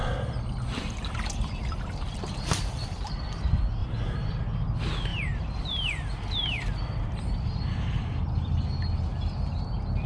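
Wet mud and water being stirred by hands working among the sticks at the base of a beaver lodge, with a sharp snap a little under three seconds in. Around the middle, a bird calls three quick whistled notes, each falling in pitch.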